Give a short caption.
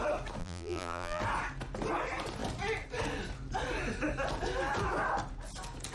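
Wordless human vocal sounds, cries and gasps, repeated throughout, over a low steady hum.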